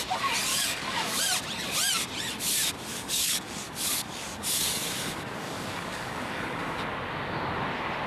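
A run of about eight quick rubbing strokes, then a steady hiss for the last four seconds or so.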